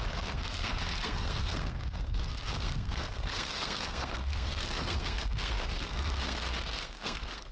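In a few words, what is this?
wind and campfire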